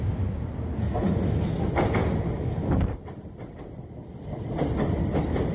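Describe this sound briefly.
SMRT metro train on elevated track: the rumble and clatter of the wheels, with the traction motors' whine falling in pitch as the train brakes into the station.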